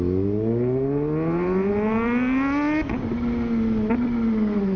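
Motorcycle engine pulling up through the revs under acceleration, a quick upshift about three seconds in, then the revs slowly falling as the throttle eases off.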